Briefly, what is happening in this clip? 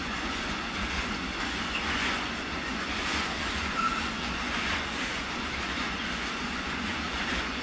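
Container freight train's wagons rolling past with a steady low rumble, their wheels clicking irregularly over rail joints and points.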